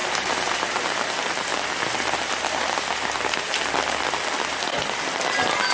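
Steady rain falling, with many small ticks of single drops hitting close by.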